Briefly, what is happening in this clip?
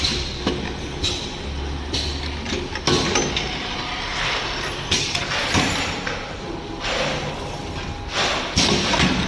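Automatic stuffed grape leaf rolling machine running.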